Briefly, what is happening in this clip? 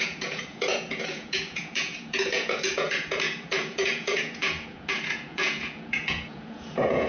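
Spoon clinking and scraping against a mixing bowl as batter is stirred, wet ingredients being worked into the dry.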